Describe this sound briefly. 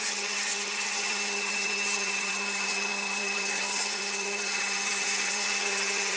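Electric power sander running steadily against carved wood, a steady motor whine over a hiss of sanding.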